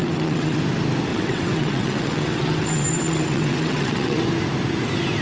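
A steady low hum of a running engine, with no change in pitch or level.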